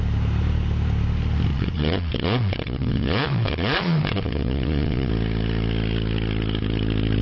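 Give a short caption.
Yamaha XJR 1300's air-cooled inline-four engine idling at a standstill, blipped in several groups of two or three sharp revs.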